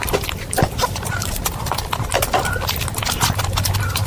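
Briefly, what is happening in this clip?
Close-miked eating: wet chewing with a dense run of irregular lip smacks and mouth clicks.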